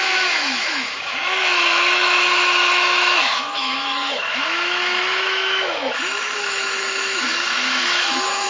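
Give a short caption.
Huina 1593 RC excavator's electric motors whining in short, overlapping runs as the boom, arm and bucket move.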